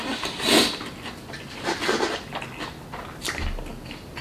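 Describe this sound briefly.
Close-miked chewing of a mouthful of carne asada burrito, with irregular wet smacks and mouth clicks.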